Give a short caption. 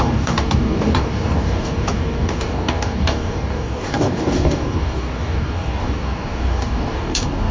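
Bristle brush working oil paint on a stretched canvas.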